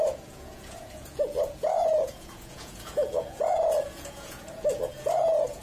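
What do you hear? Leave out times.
Spotted dove of the silver colour form cooing steadily.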